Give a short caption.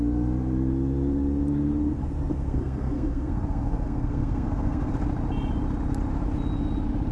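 Kawasaki Z900's inline-four engine through an Arrow aftermarket exhaust, running under way.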